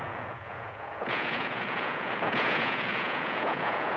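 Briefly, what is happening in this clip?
Battle sounds: artillery fire, gunfire and shell explosions in a dense, continuous din. It breaks off abruptly several times, as between spliced clips.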